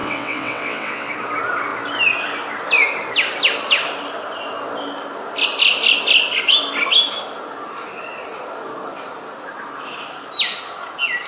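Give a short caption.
Small birds calling.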